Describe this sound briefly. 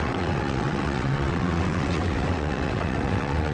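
Steady outdoor city din with a continuous low rumble and faint hum, carrying distant crowd cheering and encouragement for marathon runners.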